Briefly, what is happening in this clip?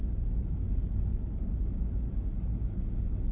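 Car driving at a steady speed, heard from inside the cabin: an even low rumble of road and engine noise with no change in pace.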